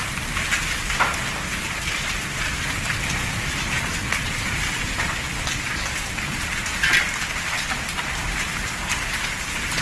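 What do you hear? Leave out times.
Heavy hail mixed with rain falling on a concrete courtyard and a woven rope charpai: a steady hiss studded with many sharp ticks of hailstones striking.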